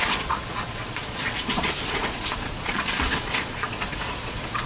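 Newspaper bedding rustling and scratching as a mother dog and her puppies shift about on it, with scattered small clicks and one sharp click about three seconds in.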